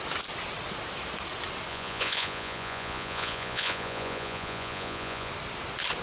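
About five sharp, short clicks of a camera shutter at irregular intervals, the loudest a double click about two seconds in, over a steady low hiss.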